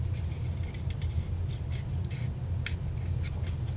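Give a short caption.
A blade slitting and scraping the cardboard wrapper on a drill battery pack's lithium-ion cells: a run of short, irregular scratchy cuts over a steady low hum.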